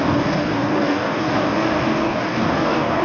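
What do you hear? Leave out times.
Bombardier low-floor trams pulling away through an underground station, their electric traction motors whining and climbing in pitch over steady wheel and running noise.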